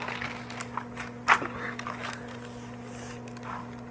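Plastic Hot Wheels track set being handled: scattered light clicks and rustles, with one sharper click about one and a half seconds in, over a steady low hum.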